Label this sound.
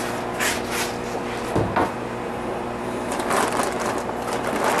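plastic bag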